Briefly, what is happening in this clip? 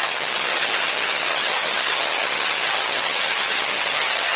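A single stream of water falling from a stone spout and splashing into a shallow pool: a steady, even rush of falling water.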